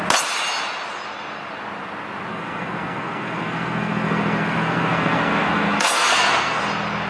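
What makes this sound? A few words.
pistol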